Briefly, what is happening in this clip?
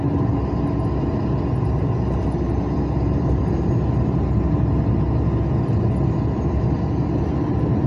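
A car driving steadily on a highway, heard from inside the cabin: a constant rumble of engine and tyre noise with a steady hum.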